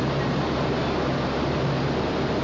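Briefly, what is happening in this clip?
Steady machinery and ventilation noise of a moored car ferry heard on its open deck: a low drone under a broad rushing hiss.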